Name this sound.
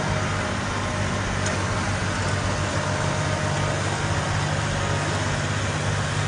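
tractor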